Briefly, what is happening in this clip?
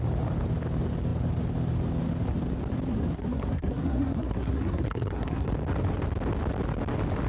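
2018 Suzuki 25 hp four-stroke outboard being opened up to full throttle.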